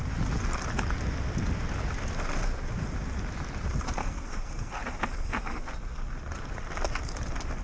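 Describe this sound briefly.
Mountain bike riding down a dry dirt trail: wind rumbles on the microphone while the tyres crunch over dirt, stones and dry leaves and the bike rattles.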